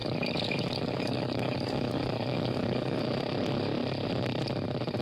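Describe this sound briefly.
Underwater recording of wild bottlenose dolphins: scattered trains of fine clicks over a steady, rumbling background noise.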